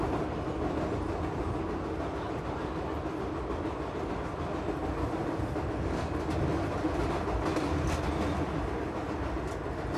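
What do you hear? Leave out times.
Vintage New York City subway train running along the track, a steady rumble of motors and wheels with scattered clicks from the rails.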